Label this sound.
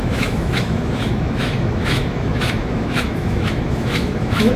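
dog brush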